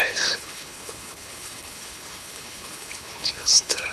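A man's soft whisper ending a phrase, then quiet room hiss, with a few faint brief sounds near the end.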